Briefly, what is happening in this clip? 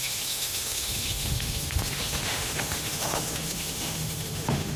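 Water from a garden hose spraying around a boat's stern drive and spattering onto wet pavement, a steady hiss, with a few faint clicks.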